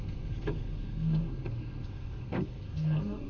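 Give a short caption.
Steady low rumble inside the cabin of a Mercedes-Benz 220d car.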